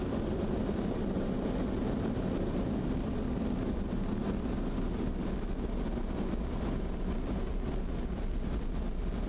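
Automatic car wash equipment running around the car, heard from inside the cabin as a steady, loud, low rushing noise.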